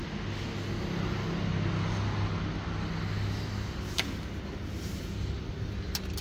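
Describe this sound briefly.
Car engine idling with a steady low hum.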